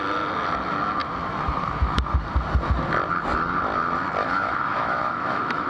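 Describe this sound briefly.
Several motocross bikes racing in a pack, led by the on-board HM CRE 250 F's four-stroke single-cylinder engine revving up and down.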